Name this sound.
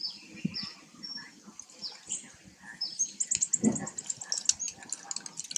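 bird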